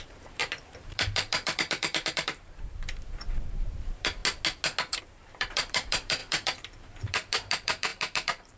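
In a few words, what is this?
hand saw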